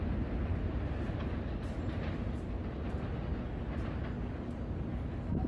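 An elevated New York City Subway 7 train of R188 cars rumbling along the tracks as it pulls away, growing slowly fainter, with one brief louder knock near the end.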